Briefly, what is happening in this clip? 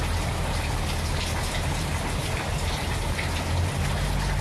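Steady rain.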